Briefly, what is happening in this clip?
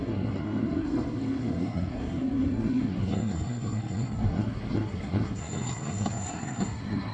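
JR Osaka Loop Line electric commuter train running alongside a station platform, heard from inside the carriage.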